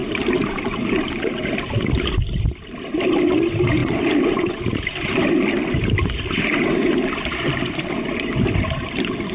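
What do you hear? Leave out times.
Water rushing and gurgling around an underwater camera while snorkeling, with irregular low surges and thumps.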